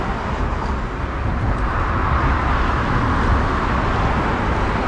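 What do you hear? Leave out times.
Steady rush of road and traffic noise with wind on the microphone, heard from a moving bicycle.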